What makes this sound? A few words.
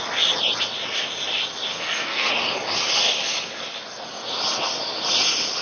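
propane torch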